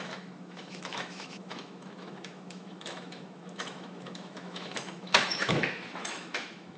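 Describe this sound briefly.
Scattered light clicks and knocks over a steady low hum.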